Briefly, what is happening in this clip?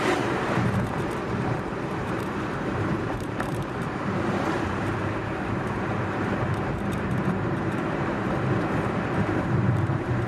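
Car engine and tyre noise heard from inside a moving car, with the surrounding traffic swelling and fading as vehicles pass.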